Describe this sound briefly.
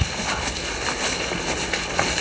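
A Belgian Malinois search dog panting, with footsteps on grass and a few faint knocks.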